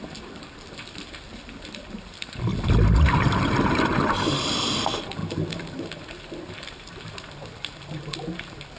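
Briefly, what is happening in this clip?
A scuba diver's breathing heard underwater.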